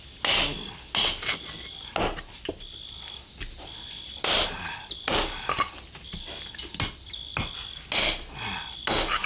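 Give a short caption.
Heavy cleaver chopping yak ribs, meat and hard bone, on a thick wooden chopping block.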